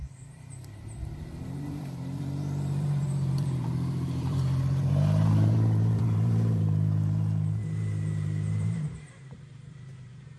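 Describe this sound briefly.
Mitsubishi Montero's engine revving under load on an off-road climb, the pitch rising and falling.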